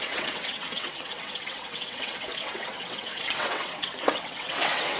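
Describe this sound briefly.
Steady stream of water pouring from a spout into an indoor turtle pond, splashing on the surface.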